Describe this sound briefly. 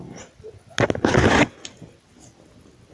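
Close handling noise from the camera.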